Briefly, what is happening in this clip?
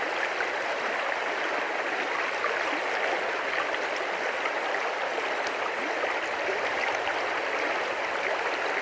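Shallow, rocky stream water flowing steadily over rocks in a continuous rush.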